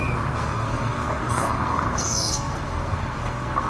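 Steady outdoor background hum at a railroad crossing, with a short high chirp about two seconds in.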